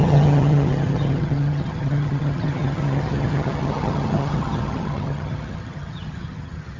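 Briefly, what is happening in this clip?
A vehicle passing on the road.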